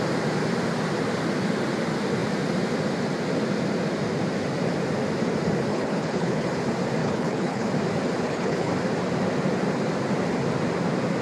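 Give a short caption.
Pacific surf breaking on a flat sandy beach: a steady, even rush of waves with no single wave standing out.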